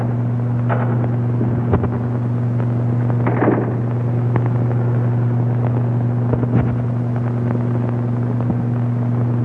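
Steady low hum under scattered soft clicks and knocks on an old film soundtrack, with a louder clatter about three seconds in.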